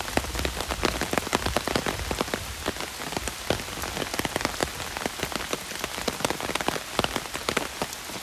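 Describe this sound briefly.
Heavy rain drumming on an umbrella: a steady wash of rain with many sharp, close drop strikes on the canopy.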